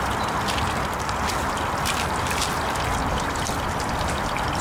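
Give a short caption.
Steady rushing background noise, like running water, with faint scattered ticks.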